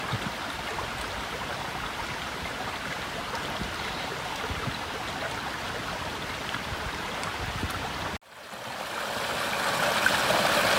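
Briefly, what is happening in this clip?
Small snowbound mountain creek running over stones.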